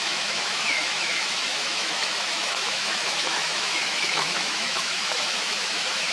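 Steady, even hiss of outdoor background noise, with a few faint clicks and a couple of short faint chirps.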